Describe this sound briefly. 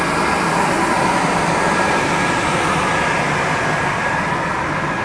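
Electric inflatable blower running steadily, a continuous fan hum as it inflates the inflatable slide through its fill tube.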